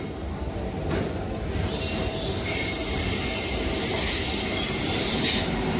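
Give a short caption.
Vapi–Virar passenger train running along the platform, its wheels squealing in shifting, gliding high tones over the steady rumble of the coaches.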